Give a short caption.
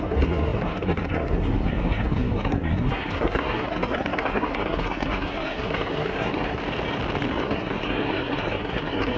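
A 22-foot Hydra-Sports boat's engine droning steadily at running speed, under a steady rush of wind and water past the hull.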